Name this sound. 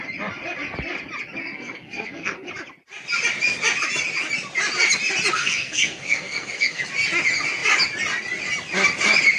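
duck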